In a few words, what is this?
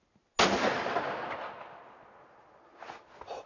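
rifle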